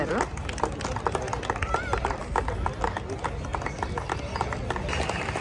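Scattered applause from a small group: many irregular hand claps at an even, moderate level, over faint background murmur.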